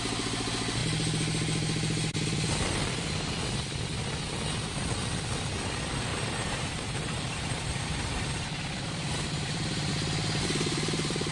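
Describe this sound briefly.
Sawmill band saw running as a log is fed through it.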